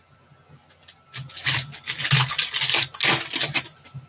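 Foil trading-card pack wrapper being torn open and crinkled by hand: a dense crackling rustle that starts about one and a half seconds in and stops just before the end.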